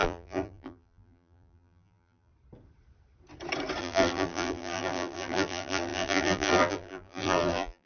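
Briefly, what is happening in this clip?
Hand scraping and brushing of caked dirt and rust off the old toy truck's rusted steel axles and rubber wheels.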